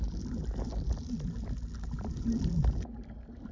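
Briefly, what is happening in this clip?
Water heard through an underwater action camera: muffled sloshing and low rumbling.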